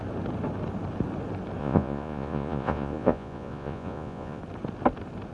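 Steady hiss of an old optical film soundtrack, broken by a few scattered sharp clicks and pops.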